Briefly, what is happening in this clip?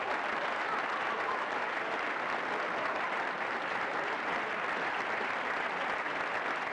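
Steady, even applause from many people clapping, with no breaks or swells.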